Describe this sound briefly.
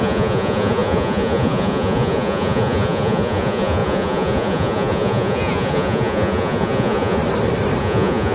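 Fast, muddy floodwater rushing over river rapids.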